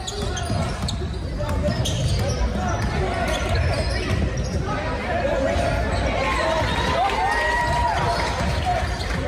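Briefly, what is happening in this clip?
Basketball game on a hardwood gym floor: the ball bouncing, footfalls and a din of voices.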